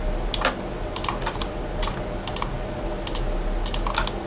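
Computer mouse buttons and keyboard keys clicking irregularly, a few clicks a second, some in quick pairs, over a low steady hum.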